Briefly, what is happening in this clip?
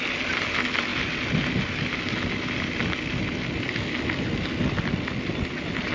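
Wind buffeting the camera microphone: a steady rushing with a low rumble and a faint steady hum underneath, which the dead cat windscreen does not keep out.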